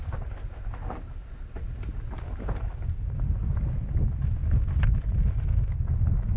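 Wind buffeting the microphone of a camera on a mountain bike riding down a rough trail, a steady low rumble, with frequent clicks and rattles from the bike over the rough ground.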